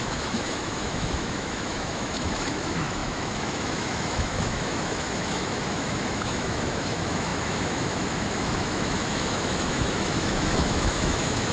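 Rushing whitewater of river rapids, a steady noise of churning water heard from a kayak in the current, growing a little louder near the end as the rapid gets bigger.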